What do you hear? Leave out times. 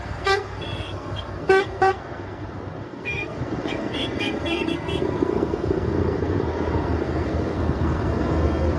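Light-decorated tractors and a lorry tractor unit driving past in a line, engines running steadily over the hiss of tyres on a wet road.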